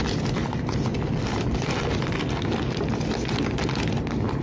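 Gift-wrapping paper crinkling as wrapped presents are handled and arranged, a dense irregular run of small crackles.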